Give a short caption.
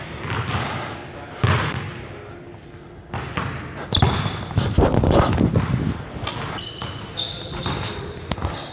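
Basketball bouncing on a hardwood gym floor.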